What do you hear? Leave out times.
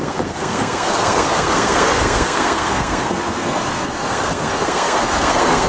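Strong storm wind buffeting the camera microphone: a loud, even rushing noise that sets in abruptly and swells and eases in gusts.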